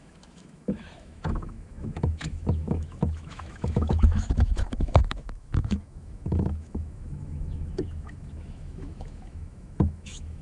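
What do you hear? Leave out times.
A hooked fish splashing at the surface beside a kayak as it is played on a spinning rod, with many short knocks and handling noise from the kayak hull over a steady low rumble.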